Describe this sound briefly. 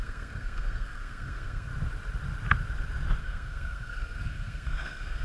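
Four-wheel-drive vehicles' engines running at low speed as they drive through flood water, with water sloshing and wind on the microphone.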